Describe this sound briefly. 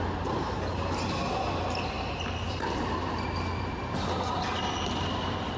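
Tennis ball struck back and forth in a rally on an indoor hard court.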